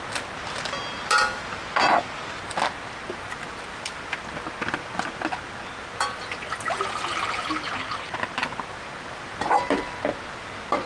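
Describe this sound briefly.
Camping gear and metal cookware being handled.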